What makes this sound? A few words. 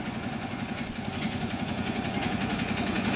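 emergency vehicle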